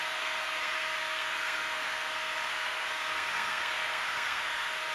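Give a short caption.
HobbyZone Super Cub RC plane's electric motor and propeller running at steady throttle, heard from a camera on the plane: a constant whine made of a few steady pitches over a loud rush of air.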